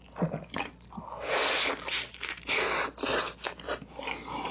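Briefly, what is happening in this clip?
Close-miked biting and chewing of a griddle-toasted bread slice: crisp crunches and wet mouth clicks throughout.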